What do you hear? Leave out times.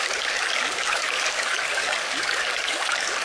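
Aquarium water bubbling: a steady, dense run of small bubbles popping in water, even and unbroken.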